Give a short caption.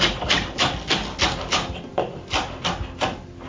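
Kitchen knife slicing spring onions on a wooden chopping board.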